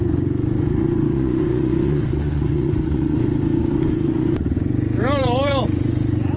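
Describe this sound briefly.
All-terrain vehicle engines running steadily at trail-cruising speed.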